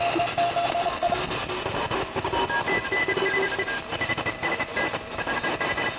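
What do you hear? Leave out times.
Shortwave radio receiver tuned near 3.515 MHz, in the Morse (CW) end of the 80-metre amateur band: keyed Morse code tones at several different pitches over steady static hiss, coming and going as the dial is moved.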